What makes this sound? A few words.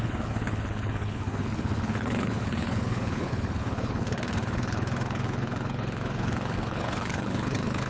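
ATV engine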